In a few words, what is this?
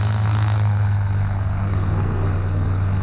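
paramotor engine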